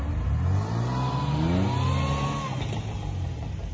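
Off-road vehicle's engine revving: its pitch climbs for about a second and a half, holds high, then drops back shortly before three seconds in.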